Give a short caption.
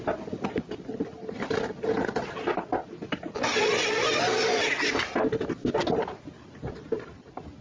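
Knocks and clatter of metal hardware and painted parts being handled and fitted together on a wooden workbench.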